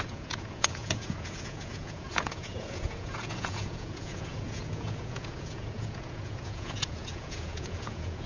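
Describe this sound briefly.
Light clicks and taps of hands handling paper and craft tools on a desk, scattered irregularly over a low steady hum.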